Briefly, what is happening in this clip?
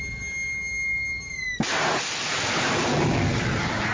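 A missile blasting out of a warship's deck vertical-launch cells.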